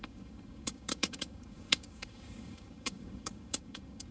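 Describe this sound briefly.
Campfire crackling.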